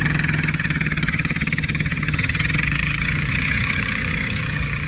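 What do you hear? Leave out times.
Small go-kart engine running steadily as the kart is driven.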